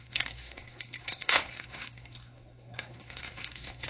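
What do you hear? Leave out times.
Foil wrapper of a trading-card pack crinkling and tearing as it is opened by hand: a run of irregular crackles.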